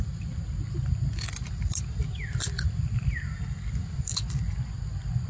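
Macaque biting into and chewing a green mango: a few sharp, crisp crunches spread over a few seconds.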